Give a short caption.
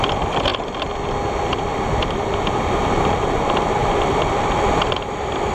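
ECX Ruckus 2WD electric RC monster truck running fast on asphalt, heard from a camera on its bed: a steady motor and gear whine over tyre rumble.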